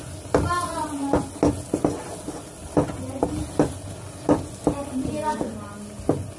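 Spatula stirring a thick semolina and date halwa in a pan: irregular knocks and scrapes against the pan, about nine in all, over a faint steady sizzle. The halwa has thickened enough to leave the sides of the pan, the sign that it is done.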